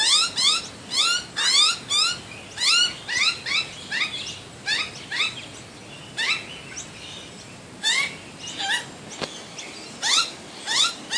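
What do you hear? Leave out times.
Australian magpies calling.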